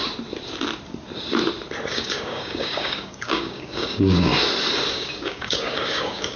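A man chewing a mouthful of curry and sniffing and breathing hard through the nose from the chilli heat, with a few light clicks of knife and fork on the plate. A short low voiced sound from him about three and a half seconds in.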